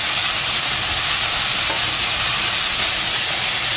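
Chayote shoots and red pepper strips sizzling steadily in a hot nonstick wok as they are stir-fried with a spatula and the wok is tossed. There is a faint knock about two seconds in.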